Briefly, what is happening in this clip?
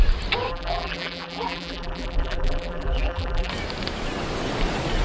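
Outdoor ambience of many small birds chirping.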